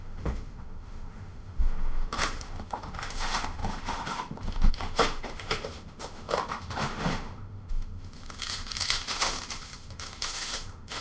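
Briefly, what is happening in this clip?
A box of 2023-24 Upper Deck Artifacts hockey cards and its packs being torn open by hand: several stretches of tearing and crinkling wrapper, with clicks and knocks from the cards and cardboard being handled.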